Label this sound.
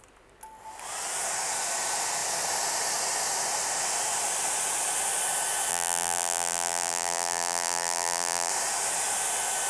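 hair dryer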